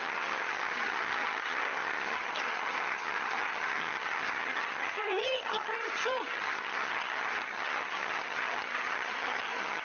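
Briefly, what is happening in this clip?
Concert audience applauding steadily, with a few voices shouting out over the clapping.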